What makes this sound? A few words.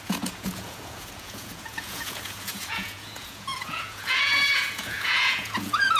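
lion cub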